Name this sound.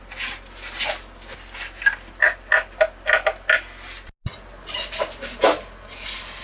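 scraping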